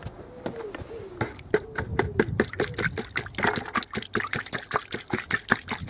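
Bristle paintbrush being swished and rinsed in a bucket of water: rapid, irregular splashing and sloshing that gets busier and quicker about one and a half seconds in.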